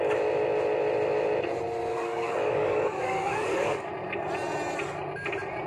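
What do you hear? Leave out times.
Huina RC wheel loader's built-in sound module playing a simulated diesel engine note and beeping through its small speaker, starting and stopping in short blocks.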